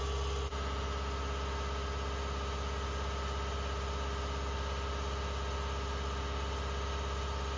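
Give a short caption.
Skid steer engine running steadily.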